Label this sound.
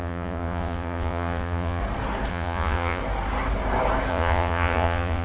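rumble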